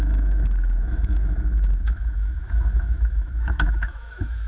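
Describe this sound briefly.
Ice kart driving on an ice track: a loud, steady low rumble of the kart and its studded tyres on the ice.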